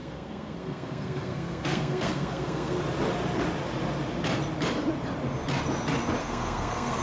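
A West Midlands Railway Class 196 diesel multiple unit drawing into a platform at low speed, its underfloor engine humming as the cars pass close by. The wheels click over rail joints in pairs, three pairs in all, and a thin high squeal comes in near the end.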